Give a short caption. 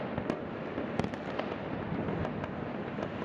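Fireworks going off in large numbers: a continuous dense crackle and rumble, punctuated by frequent sharp bangs at irregular intervals.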